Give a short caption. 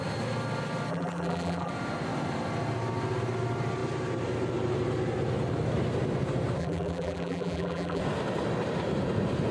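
CSX freight train passing close by.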